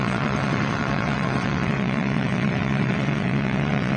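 Engine of a jangar (flat-decked vehicle ferry) running steadily while the ferry is underway: an unbroken low hum.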